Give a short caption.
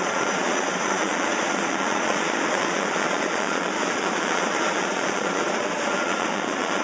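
Machinery of a fish feed and pet food extrusion line running: a steady mechanical whir with several constant hums, unchanging throughout.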